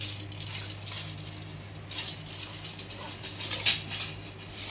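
Hands handling a carbon fishing rod: soft rustling and scraping as it is turned and rubbed, with one sharp click a little before four seconds in, over a steady low hum.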